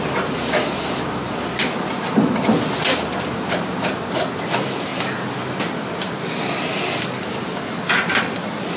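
Scattered small metal clicks and clinks from hands fitting the nuts and bolts of a three-jaw chuck onto a lathe spindle. The sharpest click comes a little under three seconds in, with a few more near the end.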